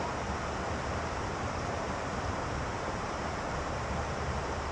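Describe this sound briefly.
Shallow river water running over and around rocks, a steady rushing hiss.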